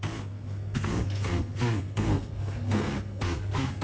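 Human beatboxing: a rhythmic run of mouth-made percussive clicks and hisses, about three beats a second, with short falling vocal sweeps between them.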